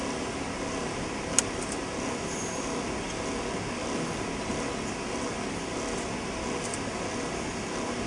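Steady room noise, an even low hum and hiss, with a few faint clicks about a second in and again near the end.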